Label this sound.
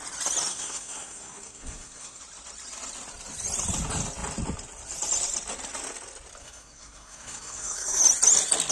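RC car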